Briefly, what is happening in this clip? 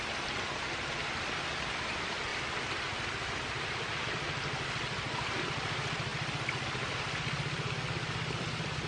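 Steady watery splashing and rippling of a dense mass of baby hybrid magur catfish churning the shallow water at the surface as they go for floating feed.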